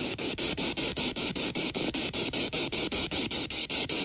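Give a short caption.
Spirit box sweeping through radio stations.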